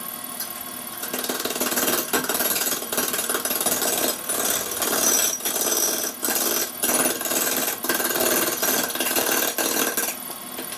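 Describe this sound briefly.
Hand-held turning chisel cutting into a large wooden log spinning on a lathe: a loud, continuous scraping of wood as chips are peeled off.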